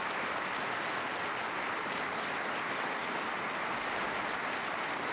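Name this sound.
applause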